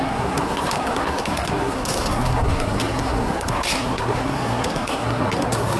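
Oak wood fire crackling, with scattered sharp pops and snaps over a steady hiss.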